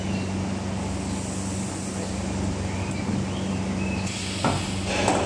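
Copper-wheel resistance seam welder running on a stainless steel water tank, with a steady low electrical buzz under a noisy hiss as the wheel electrode rolls along the seam. Louder brief noises come about four and a half seconds in and again near the end.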